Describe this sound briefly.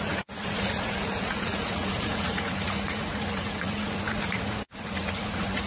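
Masala-coated chicken pieces sizzling and crackling as they fry in hot oil in a non-stick pan, over a steady low hum.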